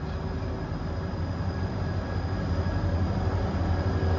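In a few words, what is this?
freight train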